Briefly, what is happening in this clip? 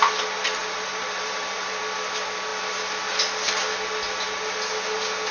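A steady machine hum.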